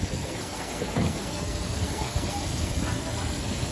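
Water streaming from several spouts and splashing into a shallow basin, with wind buffeting the microphone. One short knock or splash about a second in.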